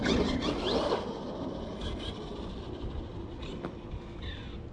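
Electric RC car driving fast: the whine of its motor rises and falls over the first second, over the scrabbling of its tyres on rough ground. It then fades as the car gets farther off, with a short falling whine again near the end.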